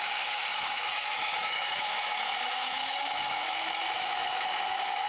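Zipline trolley pulleys running down the steel cable: a steady whirring whine whose pitch sinks slightly as the rider speeds away.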